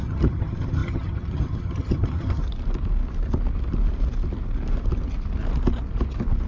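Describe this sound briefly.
Footsteps of someone walking over pavement, as a string of irregular short knocks over a steady low rumble on the microphone.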